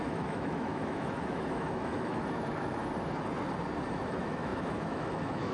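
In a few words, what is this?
helicopter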